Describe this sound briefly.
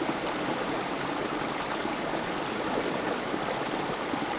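Creek water flowing steadily and trickling over fallen branches, an even rush of running water with no breaks.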